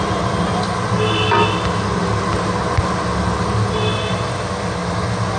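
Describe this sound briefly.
Diced potatoes sizzling steadily as they shallow-fry in hot oil, over a low steady hum, with three light knocks of the stirring spoon against the pot.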